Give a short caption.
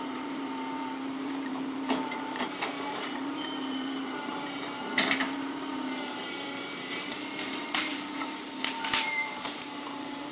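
Volvo EC140 tracked excavator running at work, its diesel engine and hydraulics giving a steady drone with a whining tone that wavers up and down as the boom and grapple move. Sharp cracks and snaps break in at intervals as branches break in the grapple.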